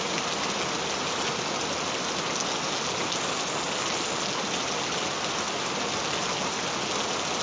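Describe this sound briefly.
Heavy rain falling steadily, a dense even hiss with individual drops ticking through it.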